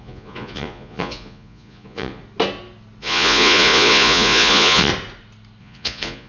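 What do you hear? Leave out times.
Plastic mud-guard trim being handled and pressed into place at a wheel well, a string of small clicks and knocks.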